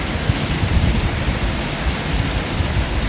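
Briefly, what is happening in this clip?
Heavy rain pouring down onto an asphalt road: a steady, dense hiss of rain on pavement.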